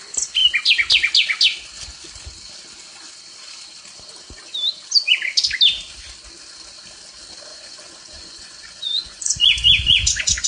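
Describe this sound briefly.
Nightingale singing.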